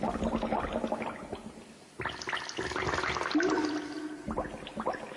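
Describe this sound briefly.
Electroacoustic soundscape of water sounds: gurgling, pouring textures dotted with small clicks.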